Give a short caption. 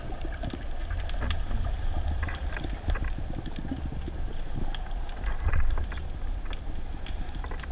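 Underwater sound through a GoPro's waterproof housing as a diver swims.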